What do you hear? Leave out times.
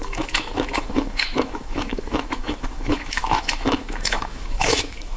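Close-miked eating.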